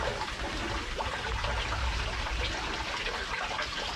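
A steady wash of water: fine patter and trickling, with no single event standing out.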